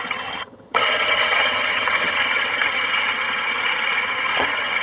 Gramophone, old record player, motor noise, surface static, start stop scratches, pops (2012)
Old, portable gramophone player, motor noise, surface static, various scratches on a 78 record. Sony M10. 2012.
surface-noise, record, gramophone, phonograph, scratch